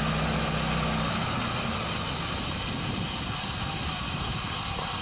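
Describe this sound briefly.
A band sawmill's 13 HP Honda single-cylinder four-stroke engine running steadily.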